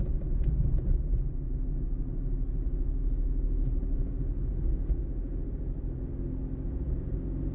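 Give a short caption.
Car being driven: a steady low rumble of engine and road noise, with engine tones that shift slightly in pitch as the speed changes.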